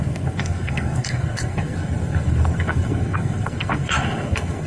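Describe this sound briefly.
A person biting and chewing large macarons: scattered small crisp crunches of the shells and chewing sounds.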